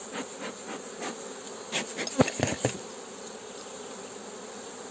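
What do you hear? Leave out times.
Honeybees buzzing steadily in an open hive.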